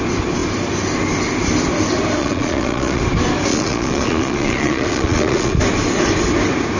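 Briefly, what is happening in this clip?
Pencil sketching lightly on drawing paper: faint, uneven scratching strokes of the graphite lead.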